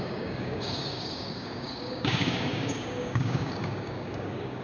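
Ball being struck during play in a large echoing sports hall: a few sharp hits, the loudest about two seconds in, over a steady din of players' movement and voices.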